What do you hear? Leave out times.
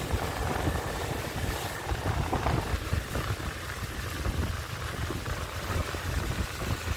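Ride on a motorbike through city traffic.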